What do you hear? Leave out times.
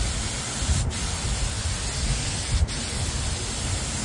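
Compressed-air spray gun with a siphon cup spraying paint: a steady hiss over a low rumble.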